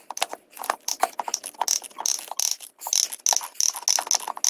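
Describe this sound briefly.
Socket ratchet clicking in quick runs with short pauses as it is swung back and forth. It is turning the forcing screw of a power steering pulley puller to draw a tight pressed-on pulley off the pump shaft.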